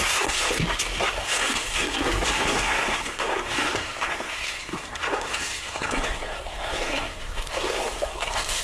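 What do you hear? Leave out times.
Footsteps wading through a shallow stream, the water splashing and sloshing with each step.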